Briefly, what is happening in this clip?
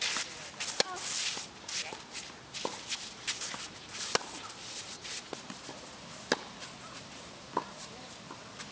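Tennis rally on a clay court.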